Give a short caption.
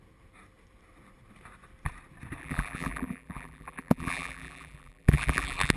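Wind buffeting the camera's microphone on a boat, with rubbing and knocks from the camera being handled.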